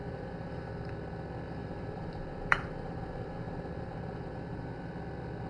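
A single sharp crack about two and a half seconds in, an eggshell being broken open against a bowl, over a steady low hum.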